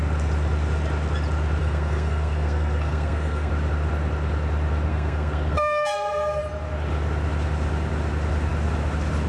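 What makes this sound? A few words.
diesel train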